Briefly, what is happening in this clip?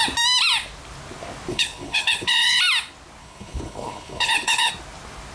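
Rubber squeaky dog toy squeaking in short bursts of several quick squeaks.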